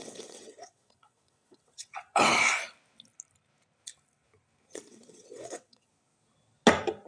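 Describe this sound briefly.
Close-up mouth sounds of a person drinking from a can: gulps and short breathy sounds between sips.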